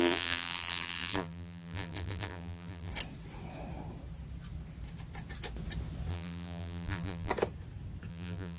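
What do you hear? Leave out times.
Rotary handpiece with a small burr grinding texture into the silver collar of a wooden spoon handle, its whine rising and falling in pitch several times as it works.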